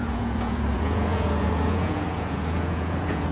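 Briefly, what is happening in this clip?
Caterpillar D8R bulldozer working under load: its diesel engine runs heavily, its pitch rising and falling as it works, over the clank of its steel tracks.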